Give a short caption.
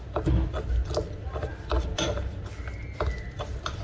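Metal spoon stirring powdered sugar and milk into a thick white glaze in a ceramic bowl, with irregular clicks and taps of the spoon against the bowl.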